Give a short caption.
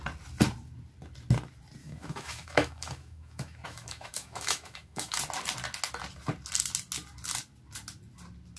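Bubble-wrap and cardboard packaging crinkling and rustling in the hands, on and off, with sharp clicks and taps as the box is handled and opened.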